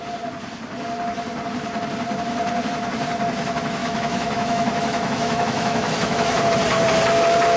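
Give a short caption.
Garratt steam locomotive sounding a long chord whistle as it approaches and passes.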